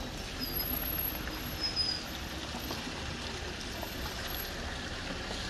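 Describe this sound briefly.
Slow traffic on a flooded, potholed gravel road: car engines running at low speed with tyres through water and gravel, and a few short car-horn toots.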